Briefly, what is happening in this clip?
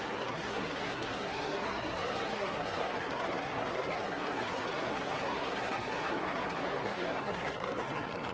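Steady rushing wind on the microphone of a camera mounted outside a moving car, mixed with road noise.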